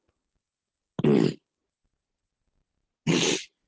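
A person coughing twice, once about a second in and again near the end, each cough short.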